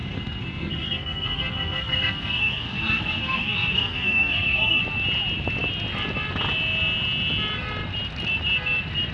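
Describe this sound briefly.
A large pack of motorcycles idling together in a steady low rumble.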